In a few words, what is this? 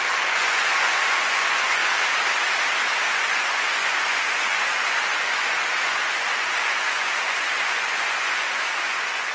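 applause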